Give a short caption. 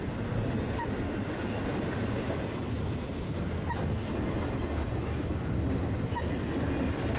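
Double-stack intermodal freight cars rolling past close by: a steady rumble of steel wheels on rail, with brief faint wheel squeaks now and then.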